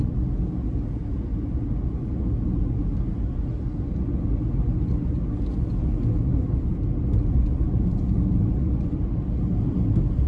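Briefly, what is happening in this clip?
Steady low rumble of a car driving along a country road, heard from inside the cabin: engine and tyre noise.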